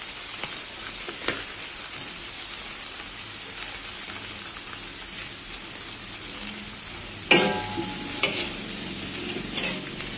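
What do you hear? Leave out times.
Oil sizzling steadily in a wok as greens, egg and sliced meatballs stir-fry. A metal spatula scrapes and clanks against the wok.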